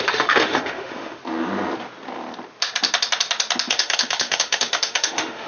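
Handling noise from parts on a workbench, then, about halfway through, a screw being driven down with a rapid, even run of ratcheting clicks, about ten a second, for nearly three seconds.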